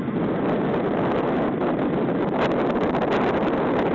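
Loud, steady wind buffeting the microphone over the rush of a boat running through choppy water, with a few short crackles midway.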